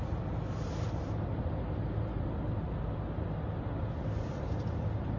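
Steady low hum and road noise inside a moving car's cabin, picked up by a phone's microphone, with a couple of faint brief rustles.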